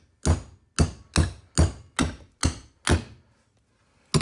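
Eight sharp knocks at about two a second, then a pause and a quick double knock near the end: blows on a disassembled furnace blower motor, driving the rotor shaft through its bearing.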